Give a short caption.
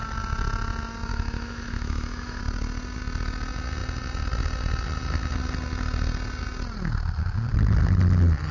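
IAME X30 Senior two-stroke kart engine running at speed, heard from on board.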